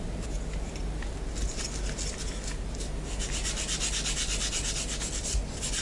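A sanding stick rubbed in rapid back-and-forth strokes over a plastic model part, making a faint, even scratching. It starts about one and a half seconds in and pauses briefly near the end.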